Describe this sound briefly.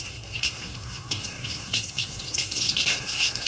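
Water splashing and sloshing in a plastic basin as a small dog is scrubbed by hand in soapy water.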